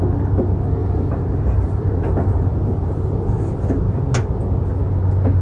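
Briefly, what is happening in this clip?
Light metallic clicks and knocks of a hand working the door-lock linkage rod inside a pickup truck's door shell.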